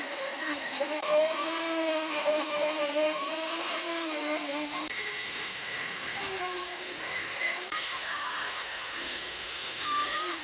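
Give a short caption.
Electric angle grinder with a sanding disc sanding pine pallet boards, its whine wavering in pitch as it is pressed into the wood.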